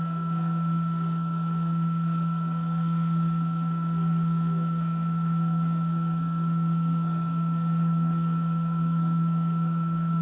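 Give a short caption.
Rownd desktop CNC lathe turning an aluminium wine stopper: a steady high whine from the spindle drive under a lower motor hum that stops and starts as the tool moves between cuts.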